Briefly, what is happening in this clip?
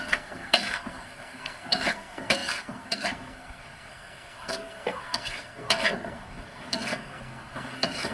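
Metal spatula scraping and clinking irregularly against an aluminium wok while stirring shredded carrots and cabbage cooking in a little water, with a low sizzle underneath.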